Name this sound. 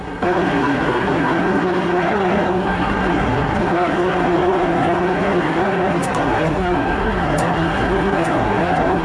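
tractor engine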